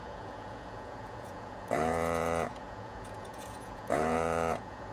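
Hakko desoldering gun's vacuum pump buzzing in two short bursts, about two seconds apart, each as the trigger sucks molten solder off a joint, over a steady low hum.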